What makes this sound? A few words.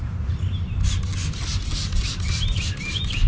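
birds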